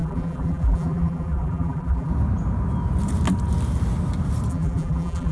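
A plastic bucket lid being pried at by hand, with one sharp click about three seconds in, over a steady low outdoor rumble.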